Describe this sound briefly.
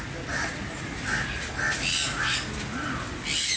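Eclectus parrots squawking: a string of short, harsh repeated calls, broken by about four louder screeches.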